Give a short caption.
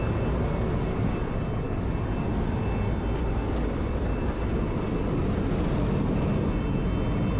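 Steady drone of a jump plane's engine and propeller heard inside the cabin.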